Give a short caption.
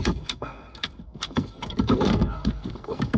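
Irregular clicks, knocks and metallic rattling as the gear shifter of a 2013 Nissan Pathfinder is worked into park.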